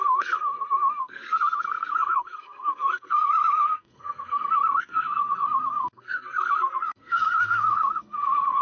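A man whistling a fast, warbling tone whose pitch wobbles rapidly up and down around one note, in short phrases of about a second each separated by brief breaks.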